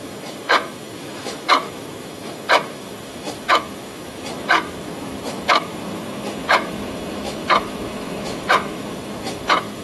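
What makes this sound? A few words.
clock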